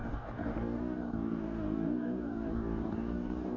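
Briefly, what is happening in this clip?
Dirt bike engine under constant throttle changes, its pitch rising and falling again and again as the rider opens and closes the throttle, with brief moments off the gas.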